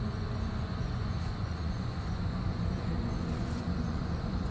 This recording was performed on the traditional lands of the Anishinaabe and Haudenosaunee people.
Recorded on iPhone.
I sat on the grass on Lake Ontario and laid my phone there too. I heard the sound of crickets, the sound of waves. I think there was some sort of foghorn or siren in the distance, probably from the other side of the lake. I walk along this park quite a bit, but I usually tune out with earphones as I walk. There are many people who run or bike along the path as well. It was refreshing to take the earphones out and hear what I have been surrounded by.